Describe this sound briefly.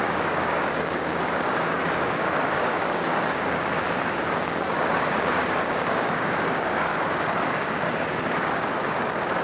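Wind noise on the microphone at road speed over the steady low drone of a Honda Rebel 250's air-cooled parallel-twin engine cruising at a constant speed.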